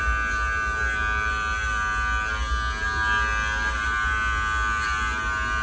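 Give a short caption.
Electric pet grooming clippers running steadily with an even, unbroken buzz while shaving a puppy's coat.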